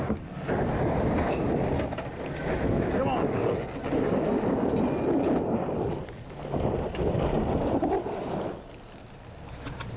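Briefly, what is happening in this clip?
Chevrolet Silverado 1500 ZR2 AEV Bison pickup driven hard up a steep gravel hill in two-wheel drive, engine revving in surges as the tyres spin and throw gravel. Wind buffets the microphone.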